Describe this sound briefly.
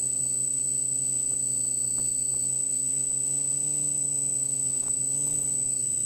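Multirotor drone's electric motors and propellers buzzing steadily in a hover, heard up close from a camera mounted on its frame.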